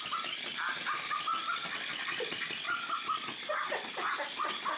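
Small dogs vocalising in short repeated yips as they tussle over a paper bag, with the bag crinkling and rustling between them.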